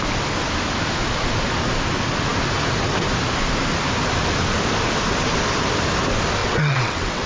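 Steady rush of river water cascading over rocks, cutting in abruptly at the start. About six and a half seconds in, a short voice sound from a person rises briefly above it.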